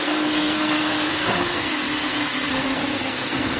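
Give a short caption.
Hybrid rocket motor burning paraffin wax fuel with gaseous oxygen, firing on a static test stand.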